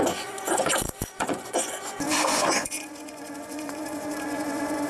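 Clicks and scraping of metal parts as a car's driveshaft is worked back into its hub carrier by hand. About halfway in, this gives way to a steady buzzing hum.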